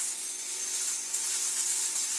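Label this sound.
vacuum cleaner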